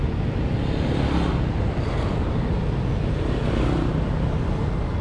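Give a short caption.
Steady city street traffic heard from a moving motorbike, with a continuous low rumble of engine and wind on the microphone.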